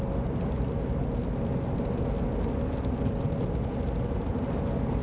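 Steady drive noise inside a vehicle's cabin at highway speed: a low engine and tyre drone on wet pavement.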